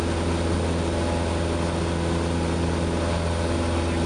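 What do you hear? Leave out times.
Cessna 150's four-cylinder Continental O-200 engine and propeller at takeoff power, heard from inside the cabin through takeoff and climb: a steady low drone over a rush of wind and engine noise.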